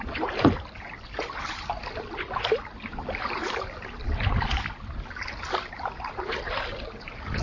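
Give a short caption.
Carbon kayak paddle dipping and pulling through lake water in a steady rhythm of splashes and drips, alternating side to side. Now and then a low rumble of wind buffets the microphone.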